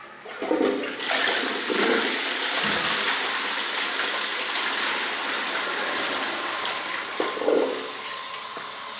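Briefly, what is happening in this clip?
Armitage Shanks Melrose wall-mounted toilet flushing.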